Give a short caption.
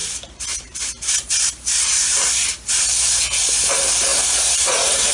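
Preval aerosol spray unit spraying alcohol-based body paint. It hisses in a string of short puffs.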